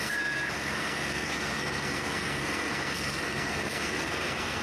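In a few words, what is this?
reversing alarm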